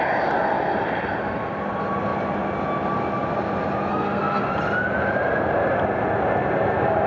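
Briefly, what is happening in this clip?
Jet airliner engines running at the airport, a steady loud rush of noise.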